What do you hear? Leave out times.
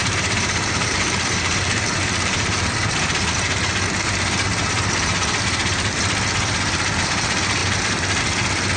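Automatic big-bag (FIBC) pattern sewing machine running steadily as it stitches webbing and a patch onto woven polypropylene fabric, an even mechanical noise with no pauses.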